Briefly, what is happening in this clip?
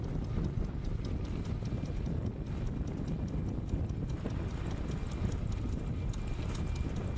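Small stationary engine running steadily, its crank and connecting rod spinning in an open aluminium crankcase, with a rapid, even clatter of knocks.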